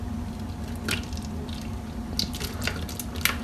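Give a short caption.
Thick potato soup being ladled from a cast-iron pot into a plastic blender jar, with a few light clicks of the metal ladle against the pot and jar.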